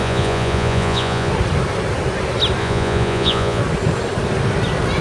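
Outdoor park ambience: a steady rushing background with a faint hum, broken by four short, high chirps that each fall in pitch, two of them louder about halfway through.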